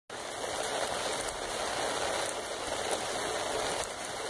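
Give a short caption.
Steady rain falling on a concrete patio, an even hiss of drops.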